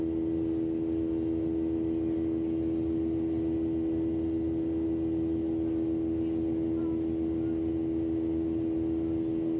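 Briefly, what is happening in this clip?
Jet airliner cabin noise shortly after takeoff: the engines' steady drone with a strong constant hum over a low rumble, heard from inside the cabin.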